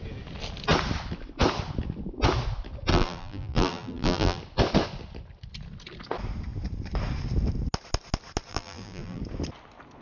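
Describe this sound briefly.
Pistol shots fired in quick strings during a timed practical-shooting stage, many sharp cracks in pairs and runs with short pauses between positions.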